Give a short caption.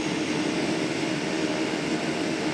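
Twin-engine Beechcraft King Air turboprop taxiing in at close range.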